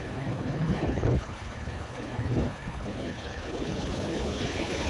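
Wind buffeting a handheld phone's microphone, heard as loud, low, blustery noise over street traffic, with a couple of short thumps from handling.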